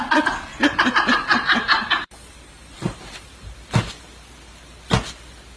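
A person laughing in quick bursts, which stop abruptly about two seconds in. Then four dull thumps, roughly a second apart.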